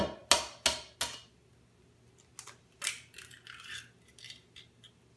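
An egg knocked sharply four times against the edge of a bowl to crack its shell, then another knock about three seconds in, followed by light crackling as the shell is pulled apart.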